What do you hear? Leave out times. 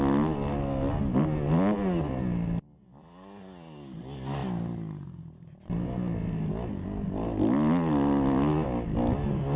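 Kawasaki KX 250F four-stroke single-cylinder motocross engine being ridden hard, revving up and dropping back again and again as the throttle is worked.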